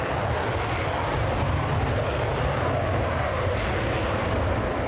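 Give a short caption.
Eurofighter Typhoon fighter jet's engines running at high power on the take-off roll.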